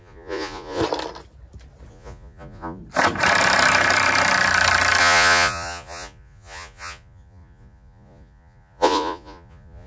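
Cordless drill running steadily for about two and a half seconds, backing a screw out of a wooden board that holds a plastic tarp. Short sharp clicks and knocks come before and after it, with one loud knock near the end.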